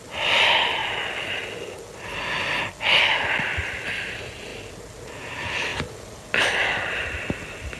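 A man breathing close to the phone's microphone, with several long breaths in a row and short pauses between them.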